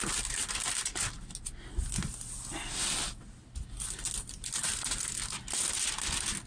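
Clear plastic cover film on a diamond painting canvas crinkling and rustling as hands smooth and press it flat, in irregular bursts.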